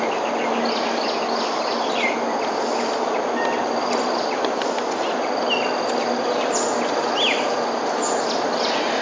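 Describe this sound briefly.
Morning outdoor chorus: scattered short bird chirps and a couple of quick trills over a steady high insect drone and a constant low background hum.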